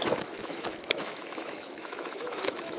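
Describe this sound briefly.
Bicycle rolling downhill over a loose gravel creek bed: tyres crunching on the grit, with the bike rattling and knocking over bumps.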